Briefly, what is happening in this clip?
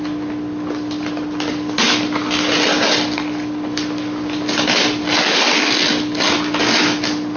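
Shiny silver gift wrap being torn and crinkled by hand: irregular bursts of ripping and crackling, over a steady low hum.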